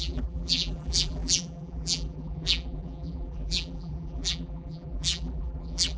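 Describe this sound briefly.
Eurasian tree sparrows calling.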